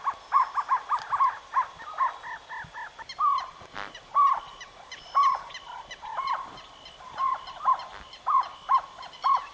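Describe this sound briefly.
Jungle owlet calling.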